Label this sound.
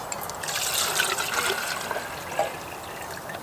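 pouring water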